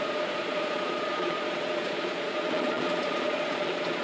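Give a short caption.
A Keikyu limited express train running at speed, heard from the driver's cab: a steady rushing noise with a constant whine.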